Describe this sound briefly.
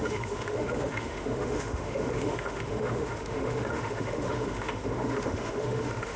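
Reef aquarium's water circulation: water trickling and gurgling steadily, with a steady low hum under it.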